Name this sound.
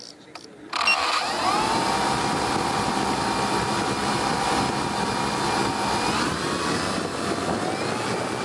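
drone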